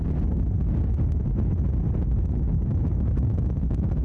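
Strong wind buffeting the microphone in a loud, steady low rumble, over the rough sea surging against the sea wall.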